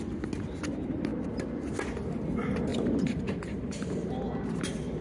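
Tennis ball struck by a racket: two sharp pops with a short ring, about two seconds in and again at the very end, with a few softer ticks between them.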